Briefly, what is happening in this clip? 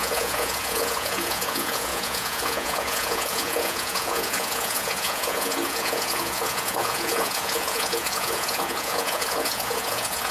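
Steady rain with many close drips and splashes, and water running steadily.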